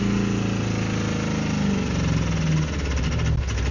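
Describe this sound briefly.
Ford Super Duty pickup's engine running at high, steady revs while heavy smoke pours from its engine bay.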